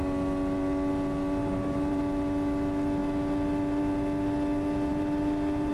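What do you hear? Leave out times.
Yamaha MT-09 inline three-cylinder engine, remapped and fitted with a full exhaust system, pulling hard at full throttle toward top speed.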